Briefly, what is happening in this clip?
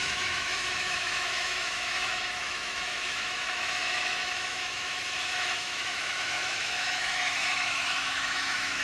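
Radio-controlled model helicopter in flight: a steady whine of motor and rotor with several held tones.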